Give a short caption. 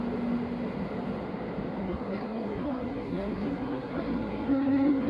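JR West 221 series electric train pulling out of the station past the platform, its wheels and running gear growing gradually louder as it gathers speed.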